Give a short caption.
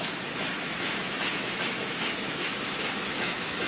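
Freight train of flatcars rolling steadily past.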